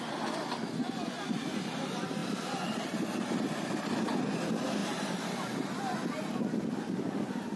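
Distant raised voices of people quarrelling in the street, over a steady motor rumble.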